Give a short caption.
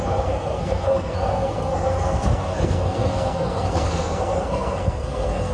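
Steady low rumble and hum of a busy airport terminal corridor, with faint voices.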